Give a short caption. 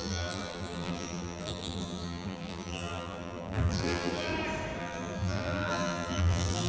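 Basketball being dribbled on a hardwood gym floor, repeated bounces echoing in the large hall, with a few sneaker squeaks and indistinct players' voices.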